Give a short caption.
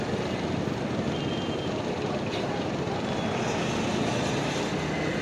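Steady traffic noise of vehicles running in a stopped jam.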